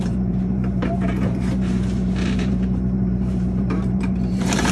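1970s electric sewing machine: a steady low motor hum, then about four and a half seconds in it takes off, stitching fast with a rapid, even needle clatter.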